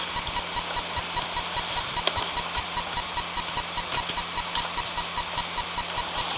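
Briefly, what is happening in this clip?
Laptop keyboard keys struck by a small child.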